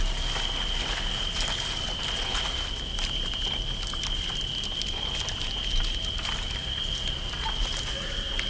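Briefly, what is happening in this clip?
Layered night river and swamp soundscape: a steady high insect trill with a low rumble beneath, and scattered drips, crackles and soft creaks.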